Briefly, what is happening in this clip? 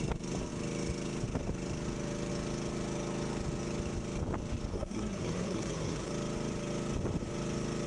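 The AmeriQuip Eagle 40H boom lift's small engine runs at a steady pitch, driving the hydraulics as the upper boom is raised.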